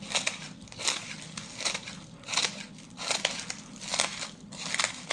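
Scissors snipping through a dry, crispy snake shed: a steady run of crisp, crackly cuts, roughly one every three-quarters of a second.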